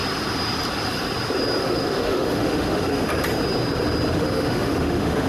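Steady rush of air-handling machinery running, a little louder about one and a half seconds in, with a thin high steady whine above it and a faint click near the middle.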